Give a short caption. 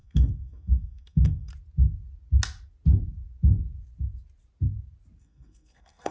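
Hands handling Apple AirPods (3rd generation) earbuds and their plastic charging case: scattered sharp clicks.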